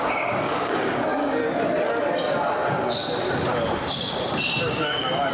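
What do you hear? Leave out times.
Squash rally.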